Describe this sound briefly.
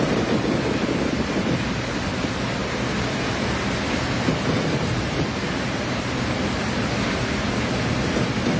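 Fireworks display: many aerial shells bursting in quick succession, their booms merging into a steady, loud rumble with no single bang standing out.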